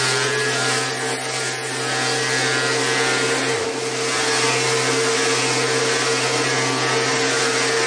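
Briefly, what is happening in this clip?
Electric random orbital sander with a dust-extraction hose running steadily on a wooden chair frame.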